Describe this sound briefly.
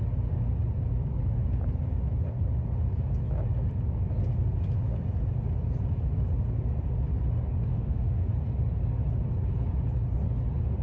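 Steady, loud low rumble of an Italo high-speed train running at speed, heard from inside the passenger cabin.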